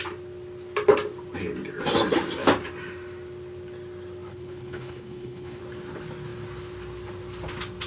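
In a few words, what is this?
knocks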